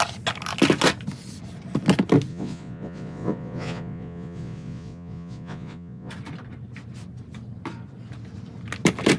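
Plastic makeup compacts and cases being handled, moved and set down: clusters of clicks, clacks and rustling, with a quieter stretch in the middle and a few sharp clacks near the end.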